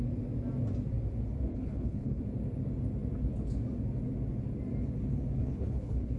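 Steady low rumble of a tram running at speed, heard from inside the car.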